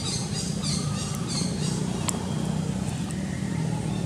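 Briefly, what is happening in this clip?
Outdoor ambience.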